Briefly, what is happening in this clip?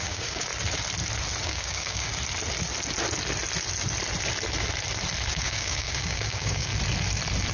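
Bacon, sausages, burgers and black pudding frying in a pan on a wood-burning stove, a steady dense sizzle and crackle of hot fat.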